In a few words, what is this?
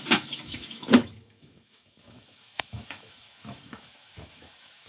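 toilet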